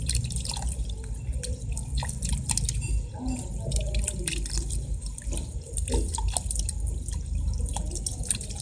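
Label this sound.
fountain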